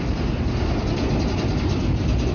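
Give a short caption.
Empty grain hopper wagons of a freight train rolling past at close range: a steady rumble and clatter of steel wheels on the rails, with scattered sharp clicks.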